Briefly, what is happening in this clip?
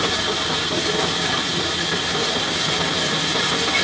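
Horizontal band sawmill cutting through a large timber, a steady, high-pitched rasping noise of the blade in the wood over the running machine, broken by three momentary dropouts.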